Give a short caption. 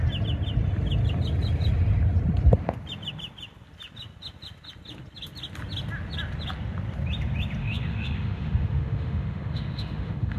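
Songbirds chirping: short high notes in quick groups of three or four, repeated again and again.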